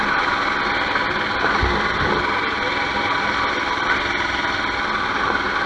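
Royal Enfield Himalayan motorcycle riding along a gravel track: a steady blend of engine and wind noise, with a single low thump about two seconds in.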